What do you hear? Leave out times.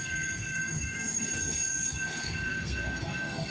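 Freight cars rolling past close by: a steady rumble and clatter of steel wheels on the rails, with a continuous high-pitched wheel squeal held on several steady tones.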